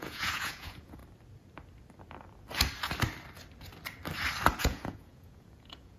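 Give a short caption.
Pages of a softcover booklet being turned by hand: paper rustling in about five short bursts, with a few light clicks between them.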